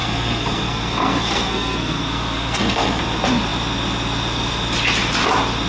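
Someone rummaging in an open refrigerator: scattered light knocks and clinks of bottles and containers being moved, then a louder knock toward the end as the refrigerator door is shut, and a sharp knock at the very end, over a steady low hum.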